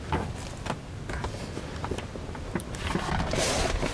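A few light clicks and knocks from hands handling things inside a car cabin, then a brief rustle about three and a half seconds in as a hand brushes over the leather seat.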